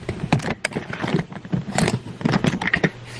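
Handling noise as a camera is unscrewed from a tripod mount: irregular clicks, knocks and scrapes close to the microphone.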